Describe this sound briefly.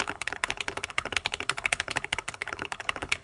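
Typing on a Tom680 (TM680) mechanical keyboard fitted with lubed Akko Matcha Green switches, lubed stock stabilizers, foam and tape mods, and PBT keycaps. The keystrokes come in fast runs with short pauses between.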